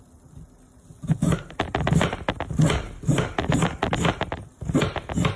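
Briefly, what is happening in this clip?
A kitchen knife chopping vegetables on a cutting board.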